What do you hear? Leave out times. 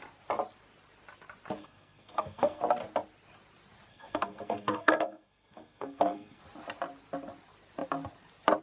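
Hollow green bamboo poles knocking and clattering against one another as they are handled and laid out on the ground: many irregular knocks, each with a short hollow ring.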